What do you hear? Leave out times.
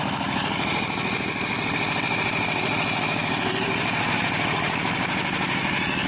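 Kubota G3000 hand tractor's single-cylinder diesel engine running steadily under load while plowing deep paddy mud.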